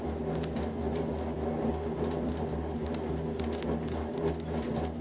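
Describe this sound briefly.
Steady low rumble and hum inside a six-seat gondola cabin riding the haul rope, with frequent irregular light ticks and rattles from the cabin.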